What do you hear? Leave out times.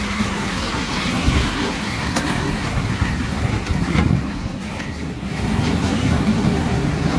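Heavy diesel trucks passing one after another on a wet road: engines running and tyres hissing on the wet surface.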